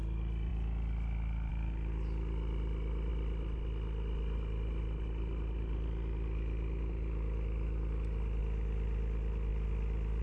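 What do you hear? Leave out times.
2019 Kia Stinger's 3.3-litre twin-turbo V6 cold-starting.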